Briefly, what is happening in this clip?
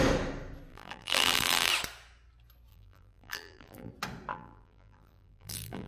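Handheld cordless power tool running in several short bursts on the front brake caliper bolts, with smaller clicks of tool on metal between them.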